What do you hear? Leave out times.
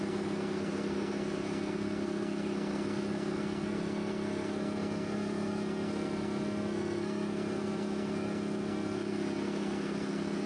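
Outrigger boat's engine running steadily, a constant drone at one even pitch.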